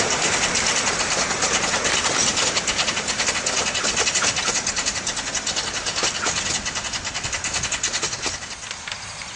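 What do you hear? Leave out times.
Narrow-gauge steam locomotive and its carriages running along the line.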